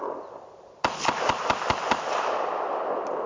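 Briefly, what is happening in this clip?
AK-47-pattern rifle with a slant muzzle brake firing two quick strings of about seven shots each.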